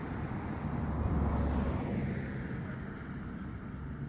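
Road traffic: a vehicle passing on the road, its noise swelling about one and a half seconds in and then fading.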